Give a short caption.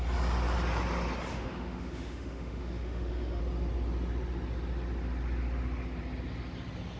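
Loram rail grinder train passing close below: a steady diesel engine drone under a harsh grinding hiss from its grinding stones on the rail.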